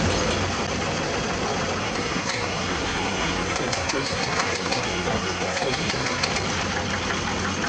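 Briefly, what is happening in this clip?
Diesel engines of hydraulic excavators running steadily and loud at close range.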